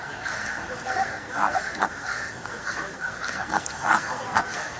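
A flock of flamingos calling: many faint, short honks overlapping, with a few louder ones about four seconds in.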